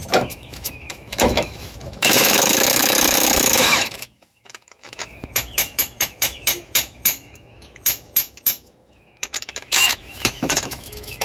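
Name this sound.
impact wrench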